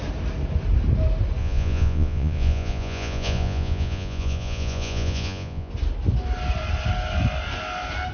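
A train rolling past close by: a heavy rumble with wheels knocking over the rail joints. A brief squeal rises out of it about six seconds in, and the noise falls away at the very end.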